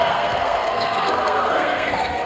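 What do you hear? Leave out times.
In-arena sound of a basketball game: the ball bouncing on the hardwood as it is dribbled, with sneakers squeaking, under general crowd noise.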